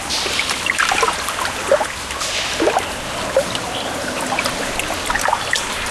I'm working on a new sleep video and this is a mix I created in audacity of an underground lake.